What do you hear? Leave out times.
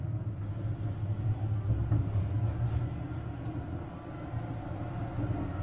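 Duewag M6D tram running, a steady low hum with a whine whose pitch slowly shifts.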